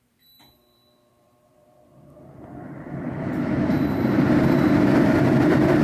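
Hauslane UC-PS18-30 range hood: a short beep from its touch control panel just under half a second in, then its twin fan motors start and spin up. The fan noise builds over about three seconds to a steady run on high, the top of its six speeds.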